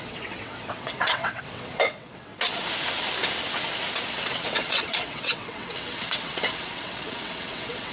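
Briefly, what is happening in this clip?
Food sizzling in a pan while a utensil stirs it, knocking and scraping against the pan again and again.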